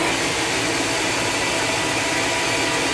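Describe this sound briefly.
Engine-driven log sawmill running steadily: the engine's hum is mixed with the hiss of the saw blade cutting hard, dry timber.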